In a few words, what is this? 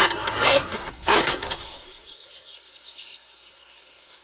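car engine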